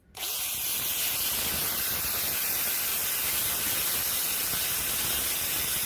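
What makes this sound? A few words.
angle grinder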